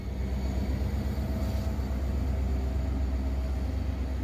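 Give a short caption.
Korail diesel-electric locomotive pulling a passenger train away from a station: a steady heavy engine rumble.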